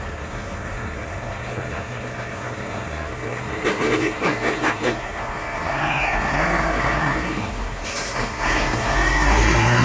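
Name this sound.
truck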